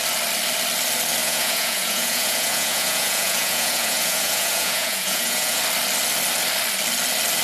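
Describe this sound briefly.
Evolution 7-cylinder four-stroke radial glow engine on a giant-scale model warplane, running steadily with its propeller spinning.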